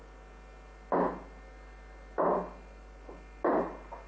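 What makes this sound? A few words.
clock bell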